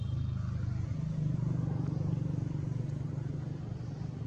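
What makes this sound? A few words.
engine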